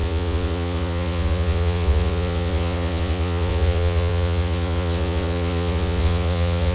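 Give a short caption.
Steady electrical mains hum with a row of overtones over a faint even hiss, with no other sound.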